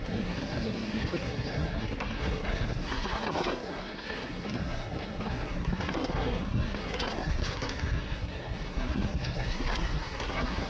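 Mountain bike riding fast down dirt singletrack: wind rushing over the camera microphone over the steady noise of tyres on dirt, broken by several sharp knocks and clatters as the bike hits bumps.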